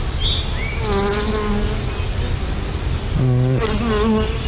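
Honeybees buzzing around an open hive, with single bees flying close past the microphone twice, their hum rising and falling in pitch as they pass. A sharp click a little before four seconds in.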